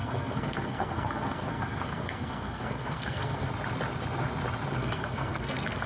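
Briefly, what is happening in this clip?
Pot of bulalo beef-bone soup bubbling steadily as it cooks.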